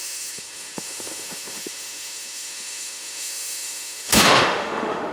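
A burning fuse hisses and sputters with a few small crackles for about four seconds, then a homemade PVC cannon loaded with ball-milled black powder fires with one loud bang that dies away over a second or so.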